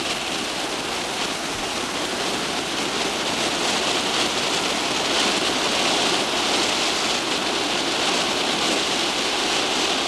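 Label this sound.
firework fountain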